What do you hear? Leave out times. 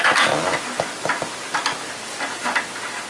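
Small clicks and ticks of a detachable antenna being twisted onto the threaded connector of an Asus PCE-N10 wireless card.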